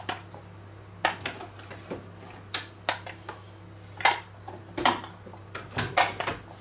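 A metal fork tapping and scraping against a clear plastic container, knocking chopped meat and gherkins out into a steel bowl: a dozen or so irregular sharp clicks, some in quick pairs.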